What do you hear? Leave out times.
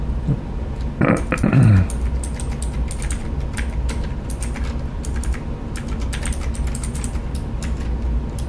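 Typing on a computer keyboard: a run of quick, light key clicks as a password is entered.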